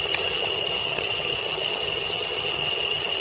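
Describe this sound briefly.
Steady high drone of rainforest insects on one even pitch.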